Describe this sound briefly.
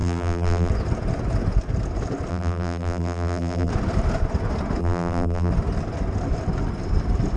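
A 7¼-inch gauge miniature steam locomotive running along the track, heard close up from the engine: steady running noise of the loco and its wheels on the rails.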